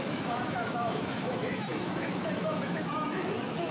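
Busy street ambience: background voices talking over a steady hum of road traffic.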